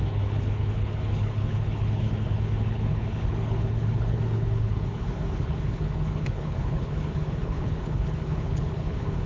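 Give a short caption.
Inside a moving car on a wet road: steady engine and tyre rumble with road hiss.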